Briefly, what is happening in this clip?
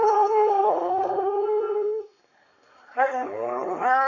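A Siberian husky howling and 'singing' in about seven long, wavering calls with short breaks between them, most sliding down in pitch as they end.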